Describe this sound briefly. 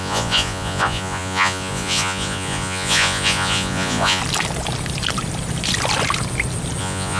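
Hands and bare feet sloshing and squelching in shallow muddy water, with scattered small splashes and clicks.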